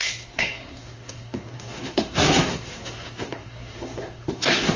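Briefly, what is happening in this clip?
Cardboard shipping box being opened by hand: taped flaps pulled apart and crumpled kraft packing paper handled, in a run of irregular rips, scrapes and knocks.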